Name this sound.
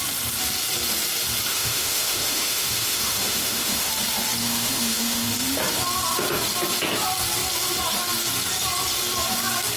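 frying onions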